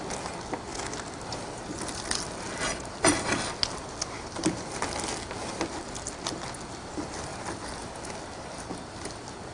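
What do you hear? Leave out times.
Crisp fried breading of a tonkatsu crackling and the sauce squishing as gloved hands press and turn the cutlet in sauce on a plate.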